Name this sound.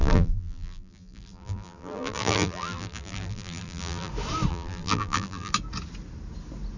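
car door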